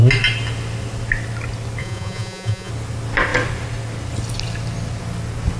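Milk being poured into a mixing bowl, heard faintly as a few small liquid drips and glugs, with light clicks of kitchenware.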